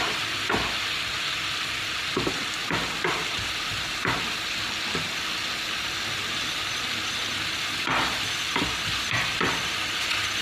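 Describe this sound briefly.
Ground meat sizzling in a stainless steel pan while a wooden spoon stirs it, with irregular sharp knocks of the spoon against the pan.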